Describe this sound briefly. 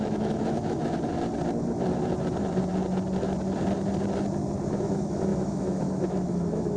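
Honda Civic Si engine heard from inside the cabin at full throttle, its note slowly climbing in pitch as the car accelerates hard down a straight, over steady wind and road noise.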